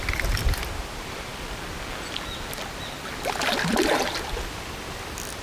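A hooked common carp splashing briefly at the surface about three and a half seconds in, while the rod is bent into the fish. There are a few low knocks of handling noise near the start.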